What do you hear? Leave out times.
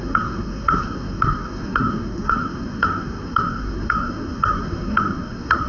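A steady percussive click beat.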